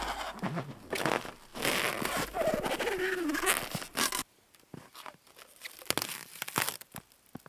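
Plastic stretch film being pulled off its roll and stretched across a wooden pallet: a loud crackling rustle with a brief wavering squeak. It cuts off suddenly about four and a half seconds in, and scattered crunches and clicks follow.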